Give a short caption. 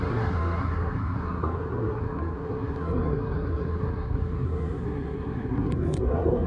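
Douglas DC-3 (C-47 Skytrain) with two Pratt & Whitney R-1830 radial engines running in a flypast.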